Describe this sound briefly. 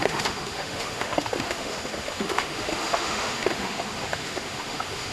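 Small irregular splashes and light knocks of water and gear around a kayak, over a low steady background.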